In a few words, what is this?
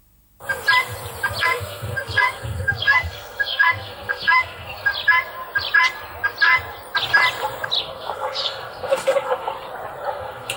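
poultry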